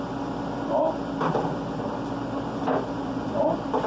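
Two sharp knocks of kitchenware being handled at a counter, about a second and a half apart, over a steady low hum.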